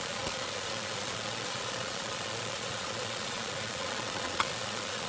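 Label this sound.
background noise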